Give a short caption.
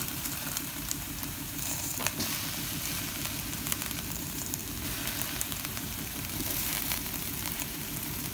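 Salmon and vegetables sizzling steadily in a hot stainless-steel Saladmaster skillet, with a few brief louder spells as more pieces are set into the pan.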